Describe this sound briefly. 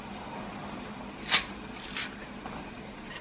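A hard, unripe green plantain's peel being pried up and pulled off by hand: irregular crisp snaps and scrapes, a couple of dozen of them, over a faint steady hum.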